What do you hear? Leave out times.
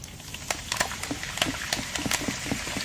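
Carbonated soda fizzing: a steady crackling hiss of bursting bubbles, dotted with small clicks.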